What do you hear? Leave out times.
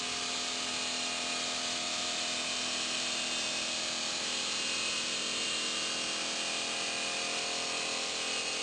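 HK-0104/B bridge saw's water-cooled circular blade cutting steadily through a stone slab, a continuous high-pitched grinding that holds an even level throughout.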